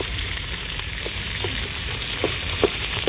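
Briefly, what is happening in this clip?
Meat frying in hot oil in a steel wok over a wood fire: a steady sizzle with scattered sharp pops, and a wooden spatula stirring in the pan.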